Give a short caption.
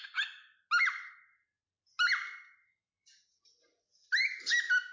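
Cockatiel singing and chattering in bouts of fast warbling phrases.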